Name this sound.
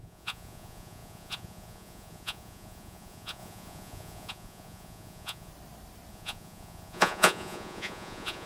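clock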